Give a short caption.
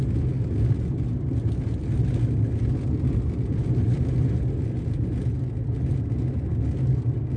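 A car driving, heard from inside the cabin: a steady low rumble of engine and tyre noise on rough, patched asphalt.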